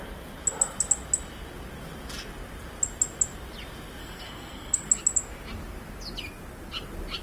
Multi-layered noise: birds, dogs, tramway, heavy (distant) construction work, neighbour machine, passing plane
Plusieurs couches de bruit: oiseaux, chiens, tramway, bruit de travaux (puissant mais lointain), bruit de machine du voisinage, passage d’un avion